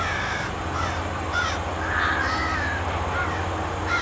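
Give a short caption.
Several American crows cawing repeatedly while mobbing a red-tailed hawk.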